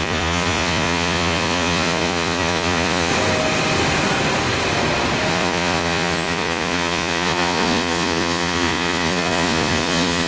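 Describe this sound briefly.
Passenger coaches of a departing train rolling past a platform: a steady noise of steel wheels running on the rails.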